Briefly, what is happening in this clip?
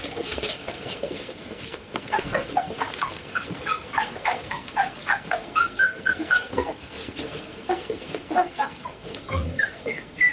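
Two-week-old Labrador retriever puppies whimpering and squeaking, many short high calls coming in clusters.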